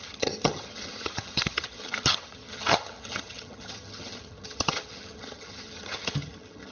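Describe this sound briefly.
Bubble wrap crinkling and crackling as it is pulled off a small aluminium bracket by hand, with many sharp crackles.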